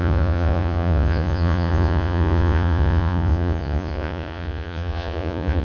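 Motorcycle riding along with its engine running. It eases off about three and a half seconds in and settles into an even, pulsing idle as it comes to a stop.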